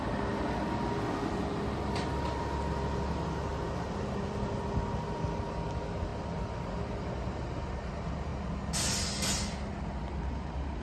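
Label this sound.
diesel engine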